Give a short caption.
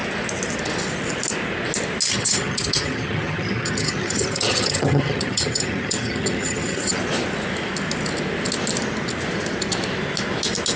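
Sporadic small metallic clicks and taps from a VS Racing 50mm wastegate housing and its parts being handled and worked by hand while its burrs are cleaned out.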